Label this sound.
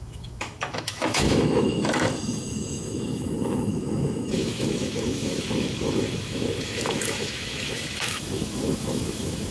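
boiling broth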